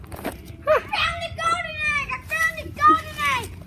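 A child's high voice talking, the words unclear.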